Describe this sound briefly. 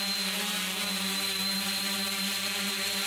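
Multirotor drone's electric motors and propellers running steadily in flight: a low hum with a high whine above it, their pitch wavering slightly up and down.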